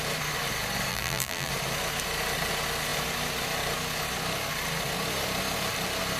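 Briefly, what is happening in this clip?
AHP TIG welder's arc running steadily on steel while filler rod is fed in, a continuous hiss over a low hum.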